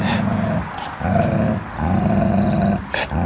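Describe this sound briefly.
A dog growling in about four long, low rumbles in a row. It is a possessive growl over a toy that two dogs are both gripping in a tug of war.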